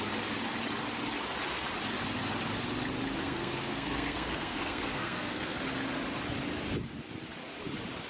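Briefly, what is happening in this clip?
Water running down a glass water-wall fountain: a steady rushing.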